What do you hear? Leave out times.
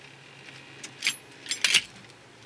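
Metal hand tools and brake caliper hardware clinking and rattling as they are handled, including a ratchet wrench.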